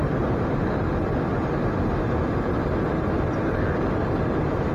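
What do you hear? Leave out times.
Steady cockpit noise of an Embraer E175 airliner on approach: an even rush of airflow and engine noise, unchanging throughout.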